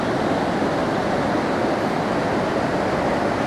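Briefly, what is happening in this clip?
Steady surf and wind noise on the microphone, an even rushing with no calls from the seals.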